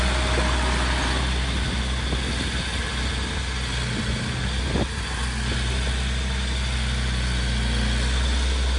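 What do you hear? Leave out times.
Heavy diesel engine of earthmoving machinery running steadily with a low drone, its note dropping and picking up slightly a few times.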